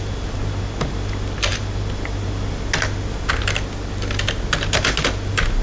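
Computer keyboard being typed on: a slow, irregular run of single keystrokes spelling out a short name, bunched closer together near the end, over a steady low hum.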